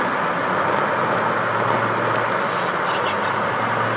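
Suzuki GSX-S1000GT motorcycle on the move: steady wind and road rush over a low, even engine hum.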